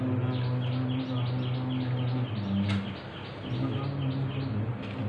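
Men's voices chanting Sanskrit mantras in a low monotone, holding long steady notes. Over them a bird chirps in a quick, even run of short falling chirps, about four a second, that stops near the end.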